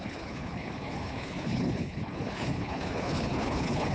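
Gusty wind buffeting the microphone over the low rush of street traffic, as a Nova Bus city bus draws near, getting louder in the second half.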